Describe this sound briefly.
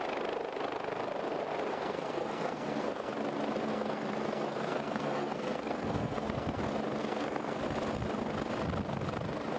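Rescue helicopter's turbine and rotor running: a steady loud whine and rumble.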